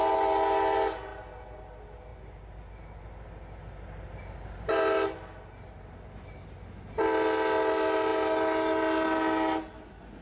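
CSX diesel locomotive's air horn sounding for a grade crossing: a long blast, a short one about four and a half seconds in, then a long blast of about two and a half seconds, over the low rumble of the approaching train.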